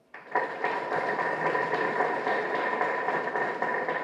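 Steady room noise of a hall with a faint high hum running through it. It cuts in suddenly just after the start.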